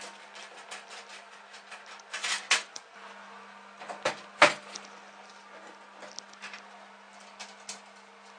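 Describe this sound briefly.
Workshop handling sounds: irregular clicks, knocks and light clatter of tools and parts being picked up and set down on a bench.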